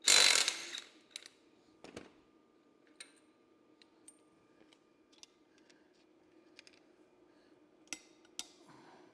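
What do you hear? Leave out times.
Scattered metal clicks, taps and scrapes of hand tools working at an Allis-Chalmers D17 final-drive housing and its axle end cap.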